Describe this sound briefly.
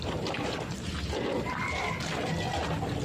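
Water from a garden hose spraying and splashing onto a motorcycle as it is rinsed, the splashing changing as the spray moves over the bike.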